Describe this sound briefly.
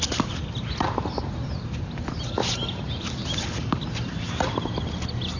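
Tennis rally.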